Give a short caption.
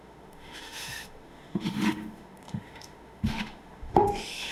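A chef's knife slicing through raw skinless salmon on a wooden cutting board.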